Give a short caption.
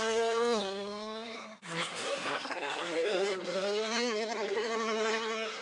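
Several rally cars passing at full attack in quick succession, their turbocharged rally engines revving hard with pitch climbing and dropping sharply through fast gear changes and throttle lifts. The sound cuts abruptly from one car to the next several times.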